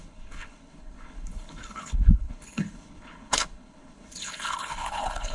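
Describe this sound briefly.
Coffee poured from a glass pour-over carafe into a mug.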